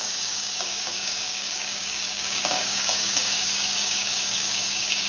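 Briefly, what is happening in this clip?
Prawns sizzling in hot mustard oil in a kadai, a steady frying hiss, with a few light clicks of a metal spoon against the pan as the prawns are lifted out.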